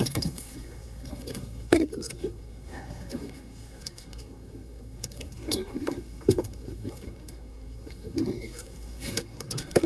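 Scattered clinks and knocks of objects being handled, over a steady low hum.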